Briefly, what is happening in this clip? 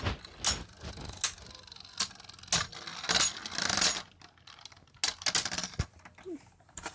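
Beyblade Burst spinning tops battling in a plastic stadium: a long run of sharp, irregular clacks as the tops strike each other and the stadium wall.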